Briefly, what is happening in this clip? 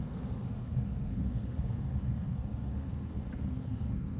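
An insect chorus trilling in one unbroken high-pitched drone, over a low, steady rumble.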